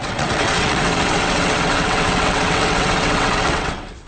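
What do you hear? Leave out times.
Sewing machine stitching a seam in three runs.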